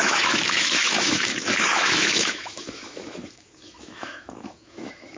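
Water pouring and splashing out of a canvas bucket for about two and a half seconds, then stopping.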